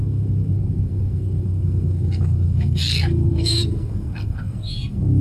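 Seagulls calling: a quick run of five or six short, high calls from about halfway through, over a low steady drone.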